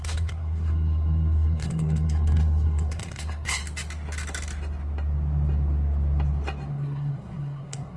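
Hands working a mains power cord's plug in the inlet socket of a computer power supply and pressing on its metal case: a low rumble that drops off near the end, with scattered clicks and rubbing of the plug and case.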